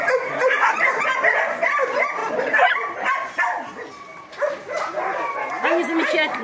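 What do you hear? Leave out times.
A group of puppies yipping and whining nonstop, many high calls overlapping.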